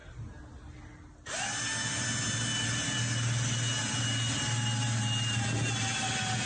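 Cordless drill starting about a second in and running steadily, boring holes straight through the seam flange of a hardened mother mold; its whine sags slightly in pitch as the bit cuts.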